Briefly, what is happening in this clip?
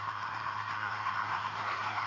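Model diesel locomotive and passenger cars running past on the layout track.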